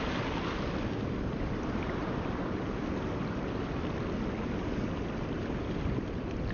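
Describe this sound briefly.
Small waves washing over shore rocks, with strong wind buffeting the microphone as a steady low rumble.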